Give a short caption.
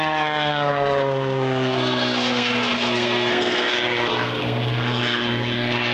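Single-engine aerobatic propeller plane flying a display routine, its engine and propeller note continuously changing pitch as it manoeuvres.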